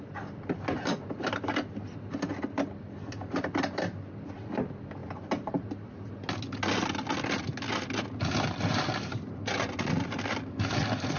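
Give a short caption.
Small wooden and plastic hamster-cage decorations being handled and set down in an acrylic cage and a ceramic pot: irregular light taps, clicks and knocks.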